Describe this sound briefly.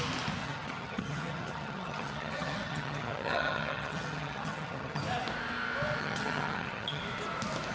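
Volleyball rally in a large gym: the ball is hit sharply again and again, with players' voices calling out over it, echoing around the hall.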